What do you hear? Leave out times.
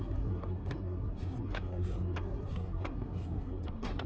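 Soft paper rustles and scattered light clicks of a Quran's pages being turned and handled, over a steady low hum.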